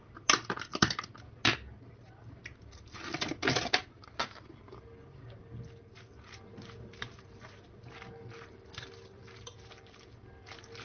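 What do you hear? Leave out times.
Metal utensils clinking and scraping against pots and bowls, a dozen or so sharp knocks spread out with quiet between them.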